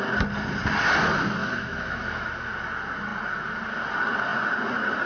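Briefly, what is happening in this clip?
Warship missile launch: a loud, steady rushing roar of rocket exhaust.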